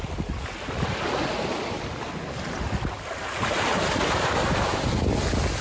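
Black Sea waves breaking and washing up a pebble beach, one wave surging in loudest about four seconds in and then fading. Wind buffets the microphone throughout.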